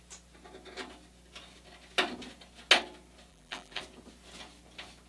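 Clicks and knocks of parts being handled and fitted on a Caselabs Magnum SMH10 aluminium computer case frame, with two sharper knocks a little over two seconds in, less than a second apart.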